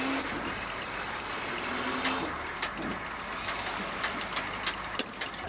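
Off-road 4x4 engine running as the vehicle works through deep mud, its note held briefly twice, with scattered clicks and knocks.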